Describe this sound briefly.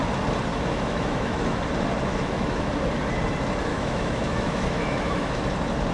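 WD diesel shunter's engine idling, a steady rumble.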